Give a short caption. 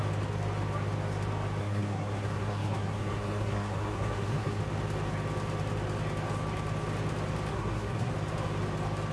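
Ride inside a 1998 New Flyer D40LF transit bus moving at a steady speed: its Cummins ISC diesel engine and driveline give a loud, steady low drone under road noise, with a faint steady whine above it and no change in pitch.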